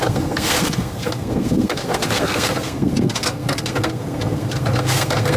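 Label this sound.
cable car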